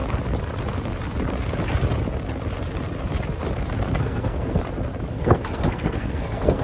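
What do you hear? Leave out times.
Wind buffeting the microphone on an open boat deck. Scattered knocks and clatter come from red king crabs being shaken out of a pot onto the wet wooden deck.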